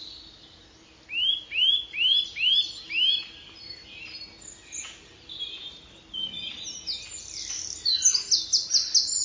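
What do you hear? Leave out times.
Woodland songbirds singing, several at once, in phrases of quick repeated notes and fast high trills that come and go.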